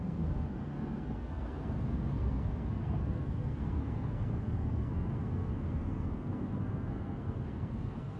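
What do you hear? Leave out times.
City street traffic noise: a steady rumble of road vehicles.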